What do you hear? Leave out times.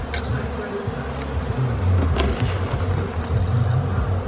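Swarm of honeybees buzzing around an opened hive, a continuous wavering hum.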